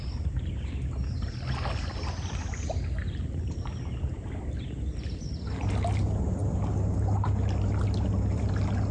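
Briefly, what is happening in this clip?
Kayak paddle strokes dipping and dripping in still, flooded water.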